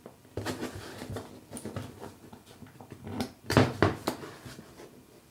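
Fingers handling thin insulated wire and small pieces of heat-shrink tubing close to the microphone: scattered rustles, scrapes and light clicks, with the loudest handling noise about three and a half seconds in.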